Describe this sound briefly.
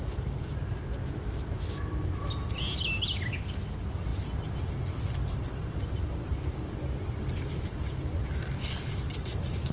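Outdoor background with a steady high-pitched insect drone and a low hum.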